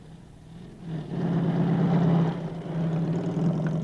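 A car engine running, swelling about a second in and then holding steady.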